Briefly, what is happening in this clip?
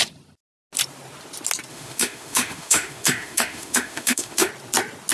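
Hands squeezing and kneading slime. First comes a dense crackling from crunchy green foam-bead slime.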